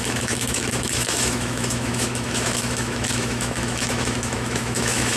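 Plastic mailer bag crinkling and crackling as it is pulled and torn open by hand, in irregular small crackles with one sharper rip about a second in.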